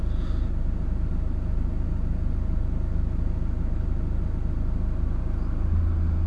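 Steady low rumble with a light hiss, with no clicks or knocks standing out. It cuts off suddenly at the end.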